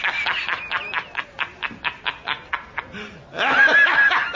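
The J. Jonah Jameson laughing meme: a man's rapid, hearty laugh in short bursts about five a second, breaking into a longer high-pitched laugh near the end.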